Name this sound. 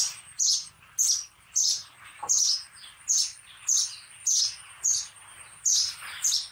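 bird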